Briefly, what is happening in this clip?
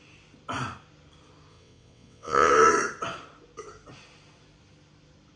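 A man burping.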